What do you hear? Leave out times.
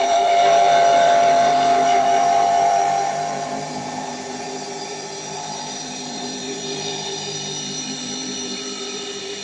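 CA-160 mini CNC wood lathe running.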